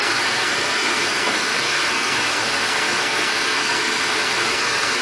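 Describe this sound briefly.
Stainless-steel wet/dry shop vacuum running steadily, its hose nozzle sucking dust off a window frame.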